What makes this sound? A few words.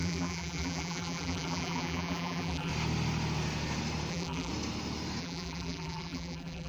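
tractor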